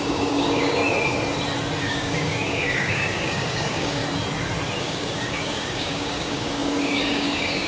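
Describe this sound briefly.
Nature ambience: scattered short bird chirps and calls over a steady, faint background hiss.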